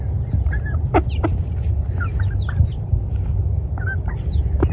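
Small flock of backyard hens clucking softly: short, scattered clucks, several in a row about a second in and a few more near the end.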